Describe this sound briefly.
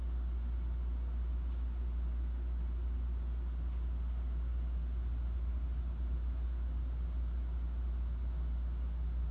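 Osaka Monorail train running along its guideway, heard from inside the front cab: a steady low rumble of the rubber-tyred straddle-type monorail at speed.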